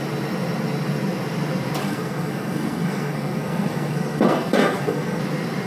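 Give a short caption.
Metal clanking as steel crucible tongs and the crucible of molten bronze are handled among steel mould flasks: a run of light clinks that ring briefly.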